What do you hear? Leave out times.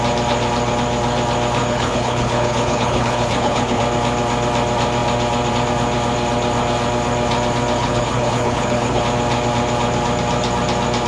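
A steady mechanical hum made of several fixed tones over a soft hiss, with no change in pitch or level, like a small motor or appliance running.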